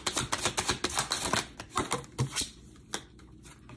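Tarot deck being shuffled by hand: a fast run of crisp card clicks that stops about two and a half seconds in, followed by a soft tap or two.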